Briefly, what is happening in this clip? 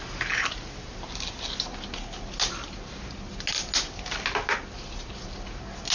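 Kitchen prep handling sounds.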